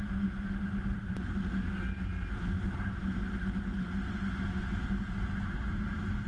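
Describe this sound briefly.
Ski-Doo snowmobile engine running steadily as the sled drives across snow, holding an even pitch.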